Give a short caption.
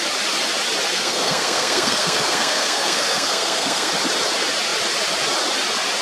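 Steady rushing noise of flowing water.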